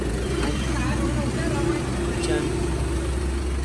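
Isuzu QKR 270 light truck's diesel engine idling steadily, heard close to its exhaust, with a deep hum that comes in at the start.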